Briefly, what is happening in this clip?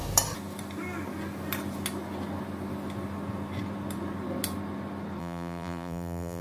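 A spoon scraping and clinking against a nonstick wok and a small glass bowl as fried garlic is scooped out of the oil.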